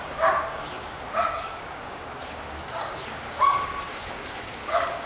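A police service dog barking: about six short barks at uneven intervals.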